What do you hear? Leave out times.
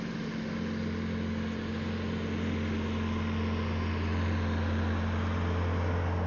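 Bobcat skid-steer loader engine running, loud and steady while carrying a big square hay bale.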